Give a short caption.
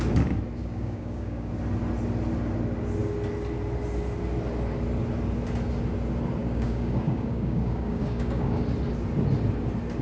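Mid-life refurbished MTR East Rail Line electric train heard from on board.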